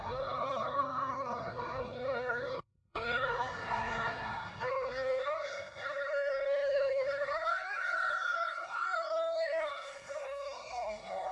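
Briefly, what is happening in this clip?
Siren of a Pierce heavy rescue fire truck, a mechanical siren: it is spun up in quick bursts and left to coast down slowly each time while the truck approaches and passes.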